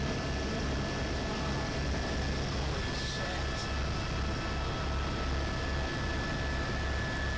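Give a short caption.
Helicopter turbine engine and rotor heard from inside the cabin in flight: a loud, steady drone with a rapid low throb from the rotor and a few steady whining tones above it.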